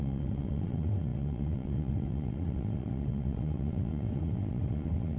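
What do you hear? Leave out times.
Airliner cabin noise in flight: the turbofan engines and airflow give a steady low rumble.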